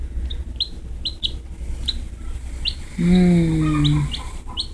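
Black Australorp chick peeping, short high peeps repeating every half-second or so. About two and a half seconds in, a louder low hum lasts about a second, falling slightly in pitch.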